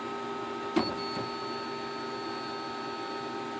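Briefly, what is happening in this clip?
MakerGear M2 3D printer running, a steady machine whine made of several constant tones from its motors and fans.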